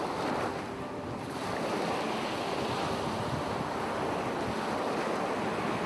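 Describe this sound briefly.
Ocean waves breaking and washing on a shore, swelling and falling.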